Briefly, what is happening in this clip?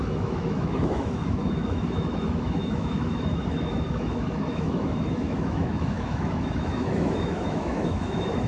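JR West 223 series 1000 EMU running at high speed on the main line, heard from inside: loud, steady running noise with a steady high whine, a sound likened to an airplane.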